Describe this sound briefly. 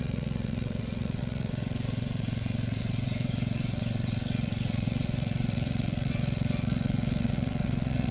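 Riding lawn mower's engine running steadily as it drives along, growing gradually louder as it comes closer.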